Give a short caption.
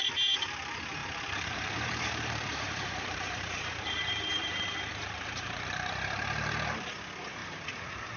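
Diesel tractor engines running steadily as sugarcane-laden tractor-trailers move through the yard.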